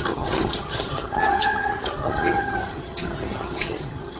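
A rooster crowing faintly in the background: two drawn-out notes about one and a half seconds in, over the sharp clicks and smacks of chewing close to the microphone.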